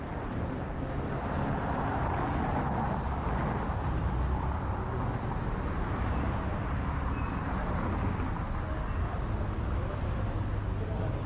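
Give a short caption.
Riding noise from a Zero 10X electric scooter moving over pavement: wind buffeting the microphone, with tyre and road rumble.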